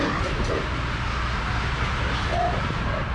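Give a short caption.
Steady drone of a hog barn's ventilation fans, with a few short pig grunts and squeals over it.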